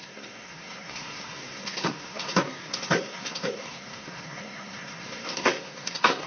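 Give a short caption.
A low-recoil air hammer strikes a red-hot steel bar on its die in five bursts of several quick, sharp metallic blows. A steady hum runs in the background.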